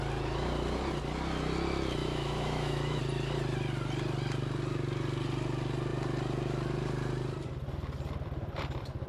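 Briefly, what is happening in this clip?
Vehicle engine running while under way, with a steady low drone whose pitch steps up and down a few times.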